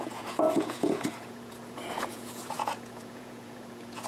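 Cardboard box lid being pulled off a long lightsaber box: two short, loud scraping rubs about half a second and a second in, then quieter handling rustles of the box and a brief rustle near the end.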